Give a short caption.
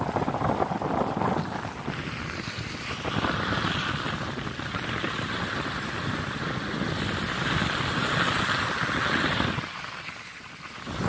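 Pickup truck driving on a wet dirt road: a steady rushing hiss of tyres on the wet surface, mixed with wind buffeting the microphone held outside the window.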